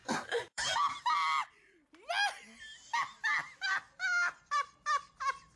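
A person laughing hard in a long string of short "ha" bursts, about three a second, each rising and falling in pitch. Before a short pause about two seconds in, there are a few loud, high outbursts.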